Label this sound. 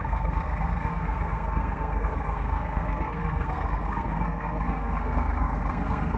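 reversing alarm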